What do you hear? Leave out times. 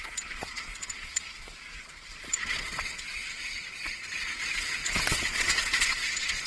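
Mountain bike riding down a dirt forest trail: tyres rolling over the ground with frequent sharp clicks and rattles from the chain and frame over bumps. A rushing hiss swells and fades a few times as the speed changes.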